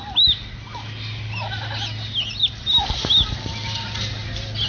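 Newly hatched turkey poults peeping: short, high chirps that come irregularly, sometimes a few a second.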